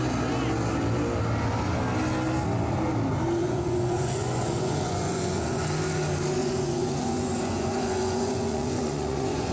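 Several stock car racing engines running hard during a feature race, a loud continuous mix, with one engine's pitch rising about three and a half seconds in as it accelerates.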